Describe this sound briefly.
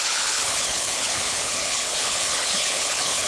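Steam locomotive 3801 venting steam in a loud, steady hiss.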